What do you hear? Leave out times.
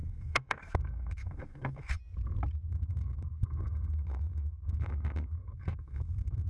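Downhill longboard rolling fast on asphalt, heard from a camera mounted on the board.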